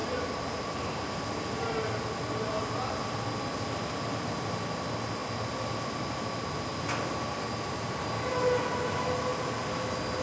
Here is a recording of a tannery factory during the drying process of the skins. Some worker talking in the background